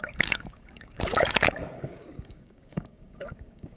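Underwater water noise picked up by a freediver's camera moving through open water: a muffled wash with two louder rushes in the first two seconds and scattered clicks and knocks.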